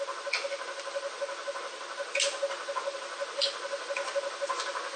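Scissors snipping a thin clear plastic candy-kit tray: a few separate crisp clicks and crinkles, the clearest about two and a half seconds in, over a faint steady hum.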